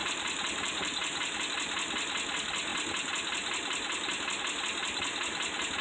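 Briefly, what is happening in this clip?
Dodge Ram 5.7 Hemi V8 idling, heard close up in the engine bay, with a fast, even knock from inside the engine: the sign of worn connecting-rod and crankshaft bearings.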